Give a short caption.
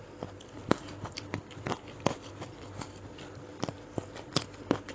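Close-miked eating sounds: chewing and lip-smacking, with irregular sharp mouth clicks throughout over a faint steady hum.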